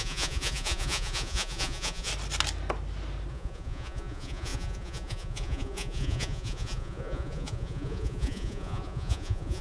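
Garlic powder shaken from a spice shaker over raw chicken wings: an even scratchy rattle at about five shakes a second that stops about two and a half seconds in, leaving only a few faint taps.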